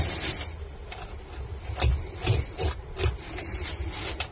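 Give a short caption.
Filleting knife scraping and rasping along the ribs and backbone of a pollock in short, irregular strokes.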